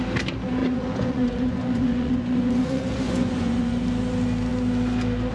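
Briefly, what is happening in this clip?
Excavator's diesel engine and hydraulics running steadily under load, heard from inside the cab as a steady hum that dips briefly a few times while the bucket digs.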